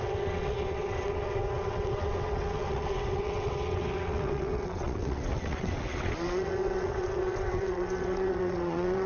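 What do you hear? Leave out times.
Racing kart engine heard from on board, running at high revs and held steady for long stretches, its pitch dropping and climbing back several times as the throttle is lifted for corners.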